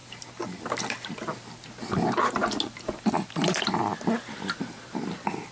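A baby's small mouth sounds and soft coos, mixed with scattered light clicks and knocks, busiest in the middle of the stretch.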